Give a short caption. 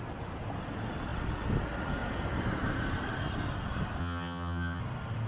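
Street ambience.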